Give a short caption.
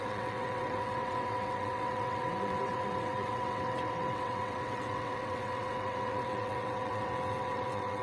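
A steady mid-pitched electrical hum, with a few faint light clicks over it.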